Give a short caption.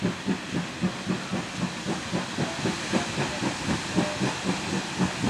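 Steam locomotive working its train.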